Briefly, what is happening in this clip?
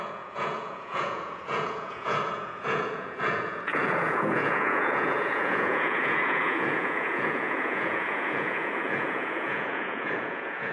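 Lionel VisionLine Niagara 4-8-4 model steam locomotive's onboard sound system running.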